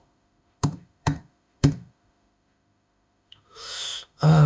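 Three separate keystrokes on a computer keyboard, about half a second apart, typing a three-letter ticker. Near the end, a short breathy hiss and then a man starts speaking.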